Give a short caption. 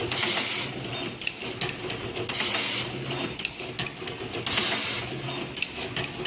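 An automatic wire tinning machine running through its cycle.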